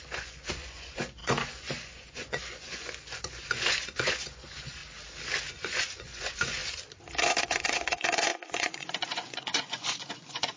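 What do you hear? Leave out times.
Thick slime being poked, pressed and squeezed by hand: a run of sticky clicks, squelches and small pops of trapped air.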